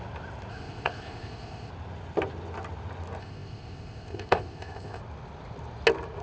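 Metal detector coil cable being wrapped around the detector's stem: four light, sharp clicks as the cable and its connector tap against the stem, with soft rustling of the cable between them.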